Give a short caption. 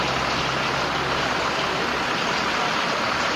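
A steady hiss with a faint low hum.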